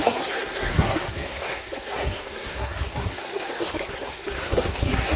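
Wind buffeting the microphone in uneven gusts, with small lake waves lapping at the shore.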